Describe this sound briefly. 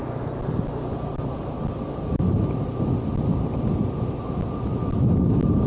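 Wind buffeting a camcorder microphone.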